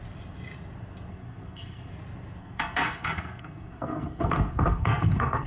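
Stone roller of an ammi (flat grinding stone) knocking and scraping over black peppercorns and fennel seeds to crush them for a masala paste. Starts about two and a half seconds in as a few knocks, then becomes a fast, louder run of grinding strokes.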